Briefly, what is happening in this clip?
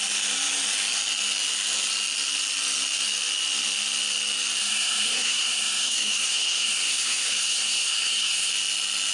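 Small handheld electric polisher running steadily with a constant high whine as its spinning pad works a plastic headlight lens.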